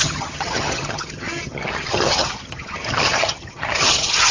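Feet wading and kicking through shallow water in a flooded rice field, a swishing splash about once a second, as water is kicked to flush out climbing perch.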